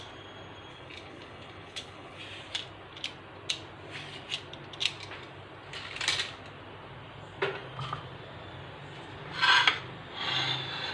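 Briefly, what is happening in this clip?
Scattered light scrapes and clicks of a vegetable peeler shaving curls off a block of chocolate onto a plate.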